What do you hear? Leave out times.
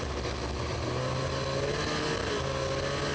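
Ski-Doo Summit snowmobile's two-stroke engine running under way, its pitch wavering up and down with the throttle.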